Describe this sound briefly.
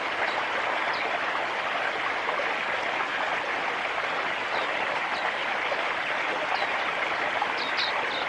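Steady rushing noise like running water.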